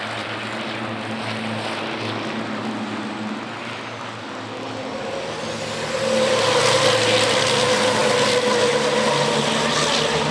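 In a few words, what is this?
truck engine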